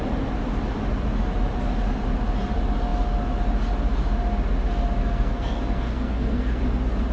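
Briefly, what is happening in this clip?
Tokyo Metro 02 series subway car running between stations, heard from inside the passenger car: a loud, steady rumble of wheels on rail with a thin steady whine above it.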